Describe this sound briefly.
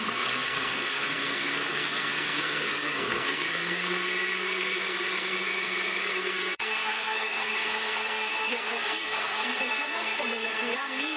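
Electric countertop blender with a glass jar running, puréeing canned peaches in syrup with sparkling wine, started on its lowest speed.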